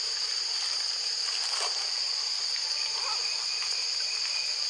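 Steady, shrill drone of forest insects in several high pitches at once, with a few faint clicks.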